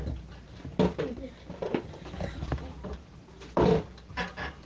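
Plastic water bottle flipped and landing with a hard thud, twice: about a second in and again near four seconds, the second time on top of a plastic bin.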